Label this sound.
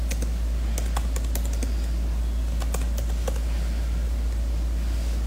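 keyboard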